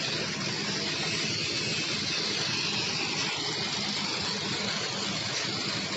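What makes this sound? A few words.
engine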